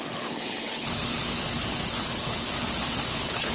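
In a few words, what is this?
ambient noise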